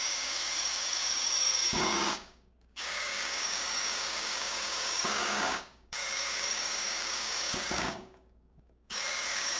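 Makita XPH-12 cordless hammer drill driving wood screws at low speed, high torque, in four separate runs of two to three seconds with a steady whine. Each run ends in a short rougher stretch as the mechanical clutch, on its lowest setting, slips and stops the screw.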